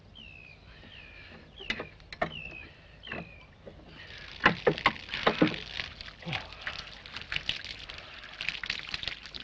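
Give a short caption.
Birds chirping in a farmyard.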